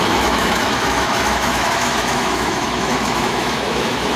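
O-scale tinplate model train running on its metal track, a steady, even running noise of motor and wheels.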